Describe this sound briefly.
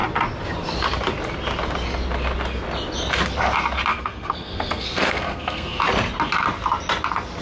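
Screwdriver scraping and prying at a crystal oscillator soldered to a circuit board: irregular clicks and scrapes.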